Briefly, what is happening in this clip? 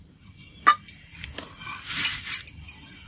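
Steel cleaver blade clinking and scraping against a concrete floor as it is handled: a few sharp clinks with brief ringing and some scraping.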